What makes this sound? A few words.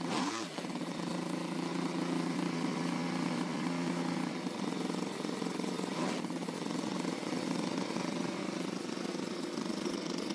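model airplane engine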